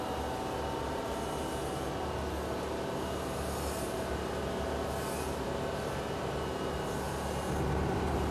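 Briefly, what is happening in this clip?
Heavy scraper's diesel engine running steadily under load, heard from inside the cab, with a thin, steady high whine above the engine note.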